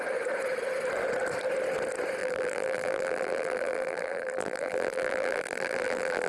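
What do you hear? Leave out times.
Steady riding noise from a mountain bike on the move: wind rushing over the microphone and tyres rolling.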